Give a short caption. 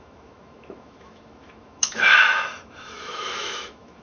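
A man catches his breath after chugging a bottled drink.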